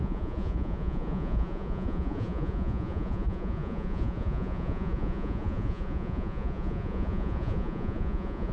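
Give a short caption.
A car under way: a steady low rumble of engine and road noise.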